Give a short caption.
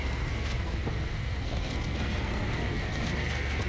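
Side-by-side UTV running steadily as it drives along a dirt track, a deep engine rumble with a thin high whine above it and wind on the microphone.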